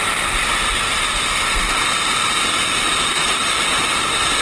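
Steady wash of sea surf breaking and foaming over shoreline rocks, with a few brief low thumps of wind on the microphone.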